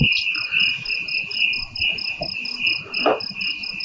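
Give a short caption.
Crickets chirping steadily.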